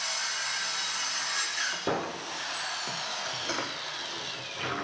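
Handheld circular saw cutting along a curved line through 18 mm plywood, running steadily under load. A high whine falls slowly in pitch through the second half, with a couple of heavier jolts as the blade is worked around the curve.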